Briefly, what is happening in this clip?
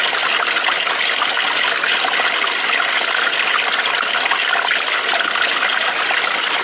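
A thin stream of water trickling and splashing steadily as it falls a short drop into a shallow pool.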